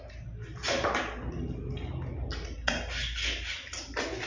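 Two people eating katla fish head by hand close to the microphone, chewing and sucking at the bones and meat in a series of short bursts.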